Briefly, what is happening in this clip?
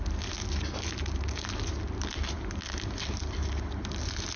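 Clear pink slime being poked, squeezed and stretched by fingers with long fake nails, giving a stream of small crackling clicks and pops.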